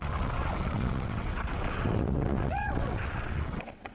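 Heavy wind buffeting on an action camera's microphone: a loud, dense rumbling noise that starts abruptly and cuts off just before the end.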